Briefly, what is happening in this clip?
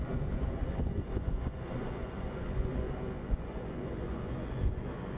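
A freight train of empty flat wagons passing at speed, its wheels on the rails making a loud, steady rush. A few sharp knocks stand out.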